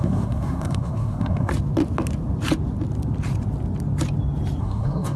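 Slime being squeezed and kneaded by hand, giving scattered wet clicks and pops from trapped air, with one sharper pop a little over one and a half seconds in.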